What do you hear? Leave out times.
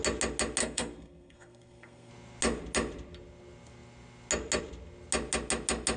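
Hammer tapping a steel pin punch to drive the ejector's drift pin into a rifle bolt, each light strike ringing briefly.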